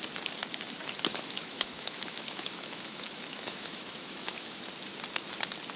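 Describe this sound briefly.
Falling snow pattering on dry grass and branches: a steady soft hiss dotted with many small, scattered ticks.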